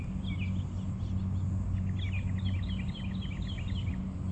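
Songbirds singing in short repeated chirps, with a fast trill of rapidly repeated notes about two seconds in, over a steady low hum.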